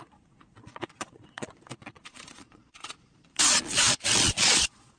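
Hands working wire mesh and a metal bracket against a plastic bucket: light clicks and scrapes throughout. About three seconds in come three loud rasping scrapes in quick succession.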